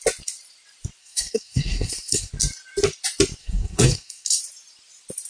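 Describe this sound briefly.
Laptop parts being handled and fitted back together during reassembly: irregular small clicks, taps and knocks of plastic and metal.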